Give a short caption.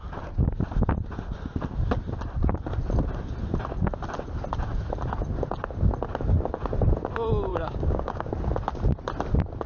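Grey horse galloping cross-country, heard from the saddle: a fast, steady run of hoofbeats on turf and dirt, with a low rumble underneath.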